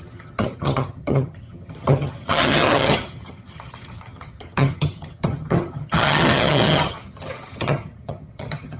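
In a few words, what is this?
cordless drill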